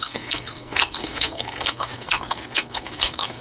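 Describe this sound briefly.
Close-miked chewing of food.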